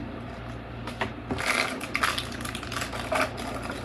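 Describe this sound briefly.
Foil Pokémon booster pack wrapper crinkling and trading cards being handled and slid against one another: bouts of crackly rustling and light clicks.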